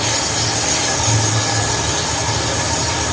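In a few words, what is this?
running water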